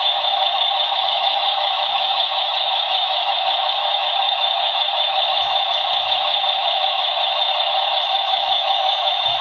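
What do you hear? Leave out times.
A simulated truck running sound played through the model's small sound-module loudspeaker, a steady thin, tinny noise with no bass. A few faint clicks of handling sit on top.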